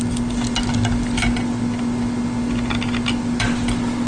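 Steel seal-carving knife cutting into the face of a stone seal, a run of small irregular clicks and scrapes as chips come away, the sharpest about three and a half seconds in. A steady low hum lies underneath.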